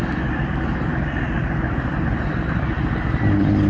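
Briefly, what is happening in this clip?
An engine running with a steady low rumble.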